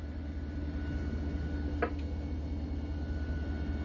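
The 16-cylinder two-stroke diesel engine of an EMD SD40-2 locomotive running steadily, heard inside its cab as a deep, even rumble. There is a short click about two seconds in.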